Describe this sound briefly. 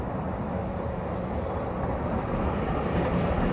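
Street traffic.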